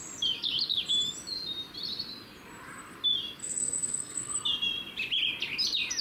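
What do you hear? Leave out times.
Small songbirds singing.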